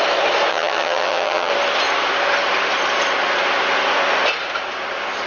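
Timberjack 618 grapple skidder running and driving on chained tires: a steady diesel engine drone with a held whine and faint clinking. A sharp click comes about two-thirds of the way through, after which the sound is somewhat quieter.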